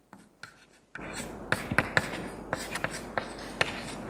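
Chalk writing on a chalkboard: faint, irregular taps and scratches of the letter strokes, starting about a second in.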